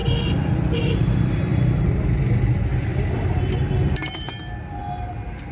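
Steady low rumble of a motor vehicle running nearby, fading about four and a half seconds in. Over it come light clicks of tools working on a disc brake caliper and a short metallic ring about four seconds in.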